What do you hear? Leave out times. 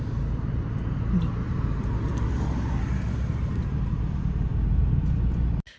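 Car interior noise while driving: a steady low rumble of engine and tyres on the road, heard from inside the cabin.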